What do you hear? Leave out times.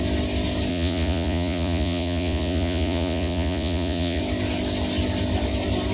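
Aquarium pump and aeration running: a steady electric hum with a constant hiss of bubbling water.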